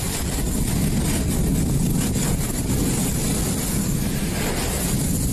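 Severe thunderstorm wind and heavy rain lashing a car, heard from inside the cabin as a loud, steady low rumble with a hiss of rain over it.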